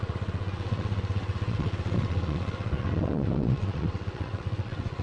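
A small engine running with a fast, even pulse, swelling louder for a moment about three seconds in.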